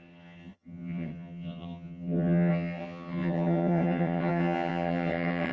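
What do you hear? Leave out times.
Rally jeeps racing past on a sand track, one after another in short cut-together shots. Each engine revs hard and climbs in pitch through the gears, swelling as the jeep nears and fading as it goes. The shots end abruptly.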